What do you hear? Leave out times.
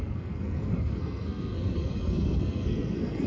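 A train passing with a steady low rumble.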